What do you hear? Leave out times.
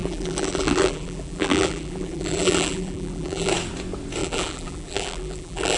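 Crispy fried shredded-potato pancake crackling and crunching as hands tear and break it apart.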